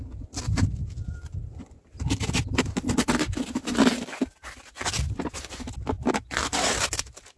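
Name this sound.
packing tape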